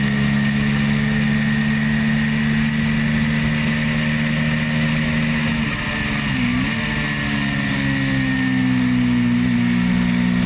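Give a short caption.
Twin-cylinder race motorcycle engine running hard at high revs, with wind rushing over the microphone.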